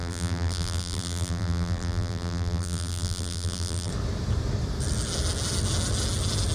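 Fishing reel whirring in three spurts of a second or two as a hooked fish is fought on a bent rod, over a steady low rumble.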